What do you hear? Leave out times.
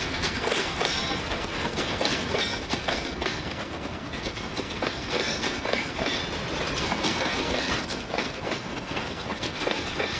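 Freight train cars rolling past close by, their steel wheels clattering steadily over the freshly ballasted track.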